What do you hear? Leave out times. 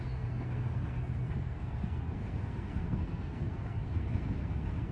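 Freight train cars, covered hoppers, rolling past: a steady rumble and rattle of wheels on rail.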